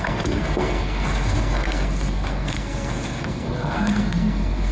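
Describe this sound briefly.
Rustling and crinkling of the thin white wrapping sheet around a keyboard as it is pulled back inside its cardboard box, with scattered sharp clicks and taps from handling the box and keyboard.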